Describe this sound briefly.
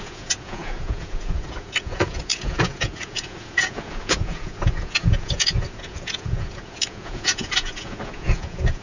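Metal key levers of a Yamaha CS-80's weighted black keys clicking and clinking as they are lifted out of the keybed one by one and gathered together in the hand. Faint, irregular light clicks throughout.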